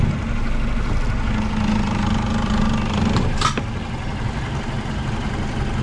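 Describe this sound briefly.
Suzuki 115 hp four-stroke outboard motor idling with a steady low hum, with a few knocks from the boat.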